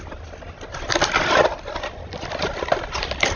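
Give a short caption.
A taped cardboard shipping box being opened: a utility knife slits the packing tape, the cardboard flaps are pulled back and paper packing crinkles.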